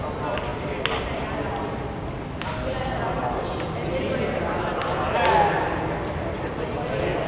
Ascolto il tuo cuore, città. I listen to your heart, city. Several chapters **SCROLL DOWN FOR ALL RECORDINGS** - Night with m’bira and Bur-Ya in background in the time of COVID19 Soundscape
"Night with m’bira and Burn-Ya in background in the time of COVID19" Soundscape
Chapter LXXXII of Ascolto il tuo cuore, città. I listen to your heart, city
Wednesdady May 20th 2020. Fixed position on an internal terrace at San Salvario district Turin, seventy one after (but day seventeen of Phase II and day three of Phase IIB) of emergency disposition due to the epidemic of COVID19.
Start at 10:31 p.m. end at 10:57 p.m. duration of recording 26’01”